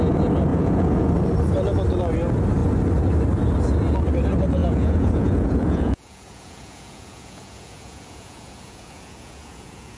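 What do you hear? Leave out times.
Steady loud cabin noise of a jet airliner in flight.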